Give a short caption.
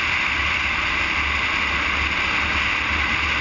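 Steady wind noise on the microphone of a camera riding along an asphalt road: an even rushing hiss over a low buffeting rumble, with no change in pace.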